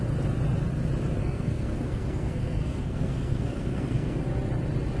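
Motorcycle engine running steadily while riding, with wind rushing over the microphone, making a loud, even noise.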